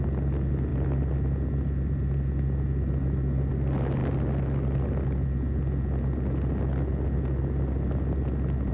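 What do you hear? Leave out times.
Steady drone of a light propeller aircraft's engine in flight.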